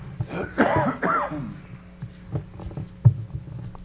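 A person coughing and clearing the throat about a second in, followed by faint scattered clicks and rustling.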